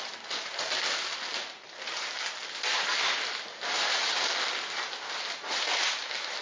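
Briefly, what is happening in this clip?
Clear plastic vacuum-bag film crinkling and crackling in irregular bursts as it is peeled and pulled off a composite layup by hand.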